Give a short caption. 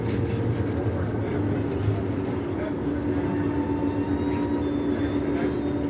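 Inside a moving transit bus: the engine and drivetrain run steadily over low road rumble, with a whine whose pitch steps up and down a few times as the bus speeds up and slows.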